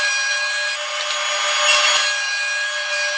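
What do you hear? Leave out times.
Woodworking power tools machining boards, heard as a series of short clips that change abruptly: a jointer's cutterhead whining as a board is pushed across it, and a table saw ripping a board lengthwise.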